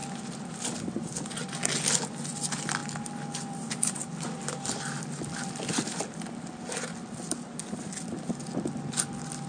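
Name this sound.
aluminium foil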